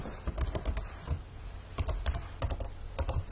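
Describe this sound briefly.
Typing on a computer keyboard: an irregular run of key clicks with short gaps between bursts.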